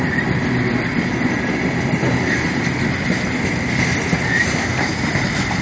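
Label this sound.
freight train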